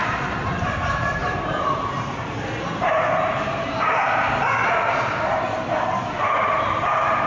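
Dog barking: about five short, sharp barks in the second half, over a murmur of people talking.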